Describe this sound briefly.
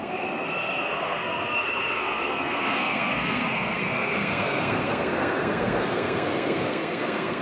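Airbus A380's four jet engines on landing approach, growing steadily louder as the airliner flies low overhead.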